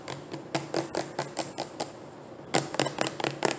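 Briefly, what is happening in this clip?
Rapid, dense finger tapping on plastic bottles.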